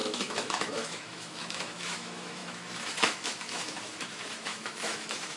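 Plastic packaging and other items being handled and unpacked: irregular rustling and crinkling with scattered sharp clicks and taps, the sharpest about three seconds in.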